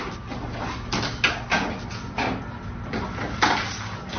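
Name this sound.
car bumper parts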